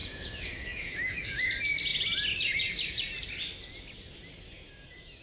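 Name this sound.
bird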